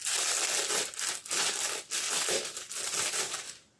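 Packaging crinkling as it is handled, in irregular bursts of rustling that stop shortly before the end.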